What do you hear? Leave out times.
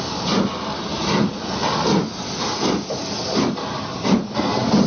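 Steam locomotive working away under load: a steady steam hiss.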